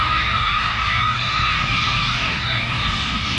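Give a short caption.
Jet aircraft engines running.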